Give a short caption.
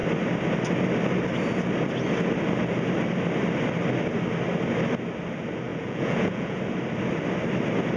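Steady rushing and rumbling of a Boeing 767 on final approach with gear down and flaps 30, heard inside the cockpit: airflow over the airframe mixed with engine noise.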